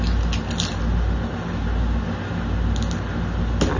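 Packing tape on a cardboard box being cut and slit open: a few short scratchy clicks, the sharpest near the end, over a steady low hum.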